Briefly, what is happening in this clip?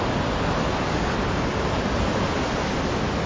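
The Teesta River in flood, a steady loud rush of fast-flowing water.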